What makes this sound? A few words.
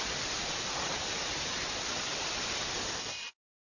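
belt grinder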